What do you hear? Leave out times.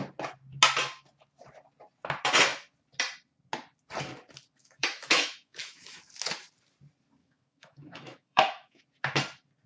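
A metal hockey-card tin being handled and opened on a glass counter: irregular rustles, scrapes and knocks.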